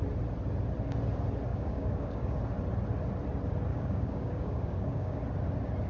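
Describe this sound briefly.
Offshore crew-transfer catamaran's diesel engines running steadily under way, a constant low rumble with a hum.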